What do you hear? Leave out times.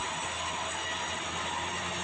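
Band sawmill blade ripping through a dry bengkirai (yellow balau) hardwood timber: a steady hiss and whine of the saw running under load in the cut.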